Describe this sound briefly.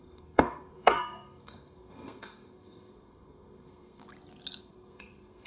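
Kitchen utensils clinking and knocking against a steel saucepan and ceramic bowls as ingredients are added, with a few sharp knocks standing out.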